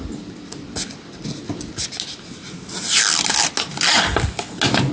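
Plastic rustling and crackling from handling a new smartphone in its protective plastic film, in two short bursts about three and four seconds in, with a few light clicks between.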